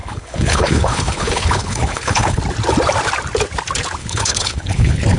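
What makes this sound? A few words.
water splashing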